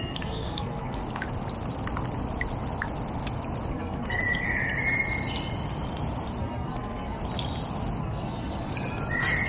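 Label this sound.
bird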